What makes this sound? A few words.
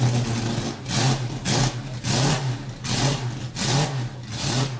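car engine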